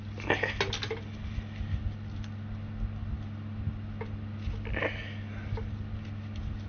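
Light metallic clinks and handling noises as the steel change gears on a Myford Super 7 lathe are moved into mesh, with a paper strip between them setting the spacing. A steady low hum runs underneath.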